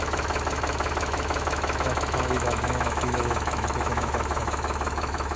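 Farm tractor's diesel engine idling close by, running steadily with a fast, even beat.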